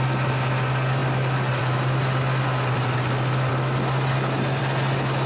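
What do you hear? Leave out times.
Two-stroke snowmobile engine running at a steady cruising speed, its note holding steady under a constant rushing noise from the ride.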